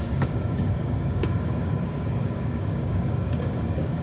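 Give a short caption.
A vehicle engine idling with a steady low rumble, heard from inside a pickup's cab.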